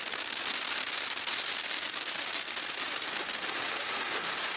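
Two Jorge SOS ground fountains burning together, a loud steady hissing spray of sparks laced with rapid crackling.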